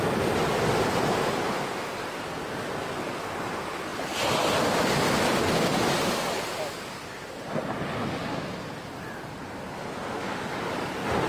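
Ocean surf breaking and washing up the shore in swells, the loudest wave crashing in about four seconds in, with wind buffeting the microphone.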